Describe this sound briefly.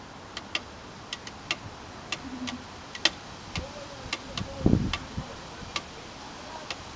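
Sharp, irregular ticks and clicks from a sealed 2-liter plastic bottle of dry ice and water as the gas builds pressure inside it before it bursts.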